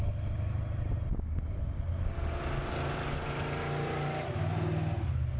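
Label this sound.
car engine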